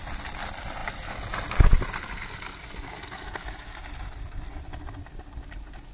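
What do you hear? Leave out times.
Crunching and rattling of loose gravel on a dirt track, full of small clicks and crackles.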